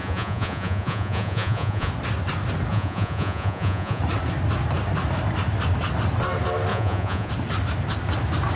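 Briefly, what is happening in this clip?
Durango & Silverton narrow-gauge passenger coaches rolling past, their wheels clicking in a rapid, regular rhythm over the rail joints with a steady low rumble.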